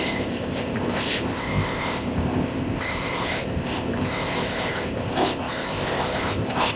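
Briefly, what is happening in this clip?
Razor blade of a wooden strap cutter slicing a 1.5-inch belt strip from a leather hide, a steady rasping drag that dips and surges as the cutter is pulled along.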